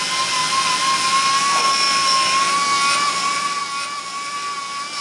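A steady, high-pitched mechanical whine holding one pitch over a faint hiss, a little louder in the first half and easing slightly after about four seconds.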